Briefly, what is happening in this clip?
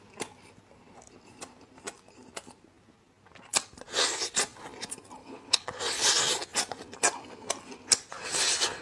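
Close-up sounds of a person eating braised beef bone marrow: wet chewing, lip smacks and sucking as marrow is drawn out of the bones.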